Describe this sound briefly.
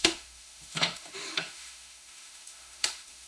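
Crockery and a spatula clattering and knocking.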